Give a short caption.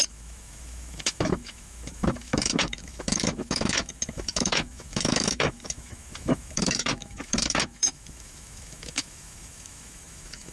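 Metal parts, bolts and hand tools clinking and knocking on a steel workbench as a Midland truck air compressor is unbolted and taken apart, in scattered irregular clicks with a few louder clusters, alongside short bursts of a cordless power tool.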